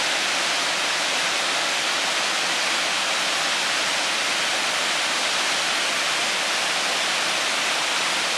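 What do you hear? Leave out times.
Mountain stream rushing over rocks and boulders in a steady whitewater roar, even and unbroken throughout.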